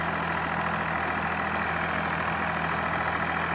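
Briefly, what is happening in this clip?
Deutz-Fahr Agromaxx 50 hp tractor's 3000 cc diesel engine running steadily under load while driving a rotavator, at a constant engine speed.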